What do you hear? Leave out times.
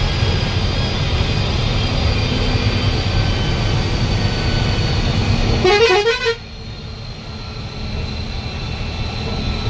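Road vehicle running, a steady low rumble of engine and road noise.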